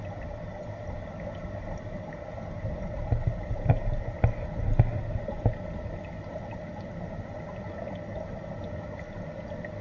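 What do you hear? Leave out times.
Steady underwater hum of a koi pond's pumps and filtration, with several constant tones over a low rumble, picked up by a submerged camera.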